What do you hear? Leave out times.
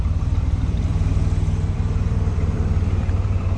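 The Nissan-based rock crawler's engine running steadily, a constant low rumble with no change in revs.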